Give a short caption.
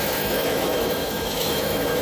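Dyson V11 Extra cordless stick vacuum running steadily: an even rushing drone with a faint high motor whine.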